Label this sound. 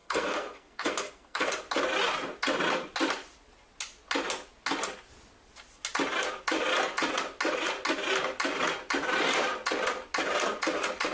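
toy RC car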